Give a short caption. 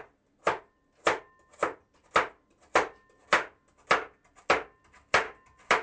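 Kitchen knife chopping a carrot on a wooden cutting board.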